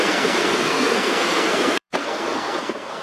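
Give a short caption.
Steady rush of water pouring over a small weir waterfall.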